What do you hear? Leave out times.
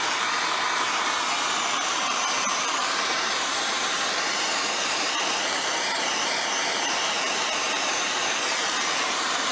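MAPP gas blowtorch burning with a steady hiss, its flame held on a seized carburettor top to heat it loose.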